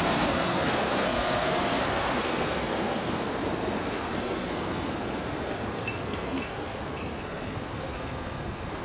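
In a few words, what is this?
river rapids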